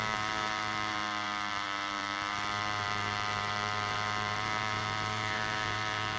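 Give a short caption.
Bantam 19 spark-ignition model engine, a 1940s two-stroke petrol engine, running flat out on a 9x6 wooden propeller at about 6,200 to 6,400 rpm as a steady, high buzz.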